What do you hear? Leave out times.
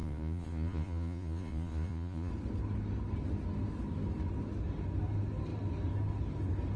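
Historic tram running along its rails, heard from inside the car.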